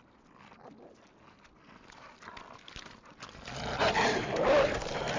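A pack of wolves snarling and growling as they tear at a carcass. It is faint at first and grows loud and rough from about three and a half seconds in.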